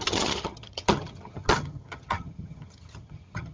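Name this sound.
scrap metal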